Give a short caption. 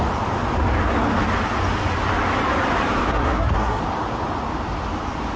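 Road traffic noise.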